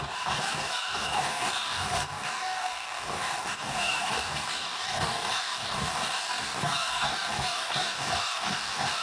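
Insect-a-zoid toy robot's electric motor and gear train running as it walks on a wooden floor: a steady whirr with regular knocks from its plastic legs, about three a second. The gears run without rubbing, the pinion gears moved up their motor shafts clear of the crown gear.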